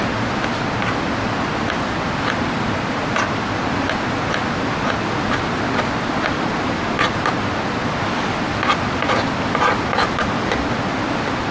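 Kitchen knife chopping tomato on a plastic cutting board: irregular sharp taps of the blade on the board, with a quicker flurry of taps about nine seconds in, over a steady hiss.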